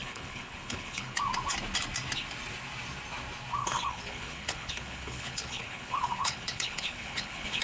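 Irregular metallic clicks and ticks of a wrench working a bolt on a motorcycle's gear-shifter linkage. A short chirping sound repeats about every two seconds.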